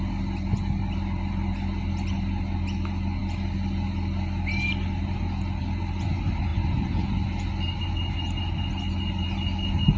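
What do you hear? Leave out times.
Diesel railcar of the Adelaide Metro 3000/3100 class idling steadily at the platform, a low engine hum.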